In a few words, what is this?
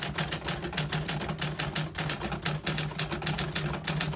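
typewriter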